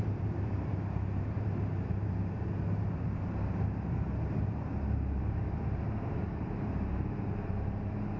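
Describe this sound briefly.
Small harbour ferry's engine running steadily under way, a loud low drone with the wash of its wake, its pitch shifting slightly a couple of times.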